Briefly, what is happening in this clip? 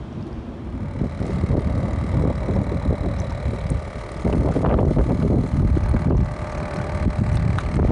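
Wind buffeting the phone's microphone, with irregular bursts of splashing and knocking as a Dungeness crab is handled in a bucket of water.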